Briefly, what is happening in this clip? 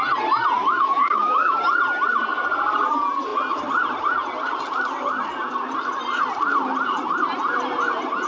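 Several emergency-vehicle sirens sounding together on passing vehicles, mixing slow rising-and-falling wails with rapid yelps.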